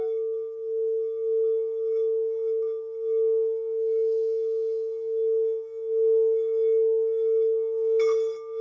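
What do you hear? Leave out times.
Frosted crystal singing bowl tuned to A, sung by circling a wooden wand around its rim: one steady, pure tone that swells and dips slightly with each pass of the wand.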